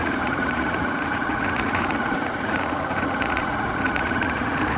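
Motorcycle engine running steadily while riding along a lane, with a steady low hum and a wavering whine.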